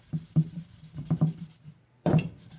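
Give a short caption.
Cloth rubbing paste wax onto a hardwood axe handle, with scattered knocks and clicks from the handle and tools shifting on the bench.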